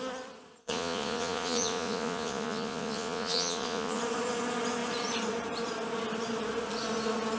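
Honeybees buzzing in a steady hum, starting about a second in.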